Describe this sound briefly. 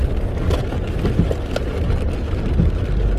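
A car driving on a rain-soaked road in heavy rain, heard from inside the cabin: a steady low rumble of engine and wet tyres, with rain hitting the windscreen and roof in scattered small taps.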